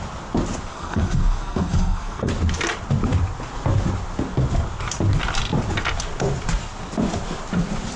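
Footsteps going down a staircase: a run of irregular thuds and knocks, with a few sharper clicks.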